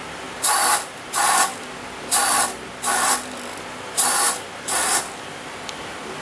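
Small Tower Pro RC servo whirring as it swings one way and back, three times over: six short gear-motor whirs in pairs, each about a third of a second. A couple of faint ticks near the end.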